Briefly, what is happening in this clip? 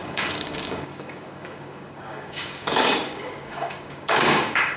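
Rustling and a few clinks of handled gear as a badge on a neck chain is lifted off.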